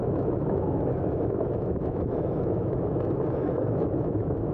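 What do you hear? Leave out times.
Steady rush of wind and road noise on a bicycle-mounted camera while riding along a street, with a few faint clicks.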